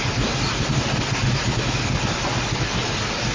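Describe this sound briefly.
Steady background hiss with a low hum and faint crackling throughout, the noise floor of an open microphone.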